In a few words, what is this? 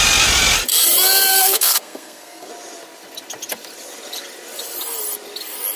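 drill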